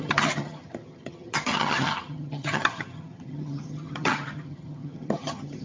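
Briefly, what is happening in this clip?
Hands handling a clear vinyl zippered pouch of plastic doll toys. The vinyl crinkles, the zipper opens, and plastic pieces click and knock together in irregular bursts.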